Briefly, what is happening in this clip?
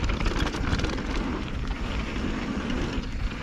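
Mountain bike descending a dry dirt trail at speed: tyres rolling over loose gravel and the bike rattling in many small clicks, under steady wind rumble on the microphone.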